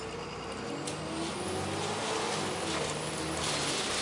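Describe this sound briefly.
Alexander Dennis Enviro400 double-decker bus engine pulling away, heard from inside the passenger saloon.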